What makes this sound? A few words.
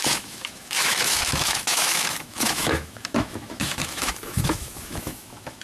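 tissue paper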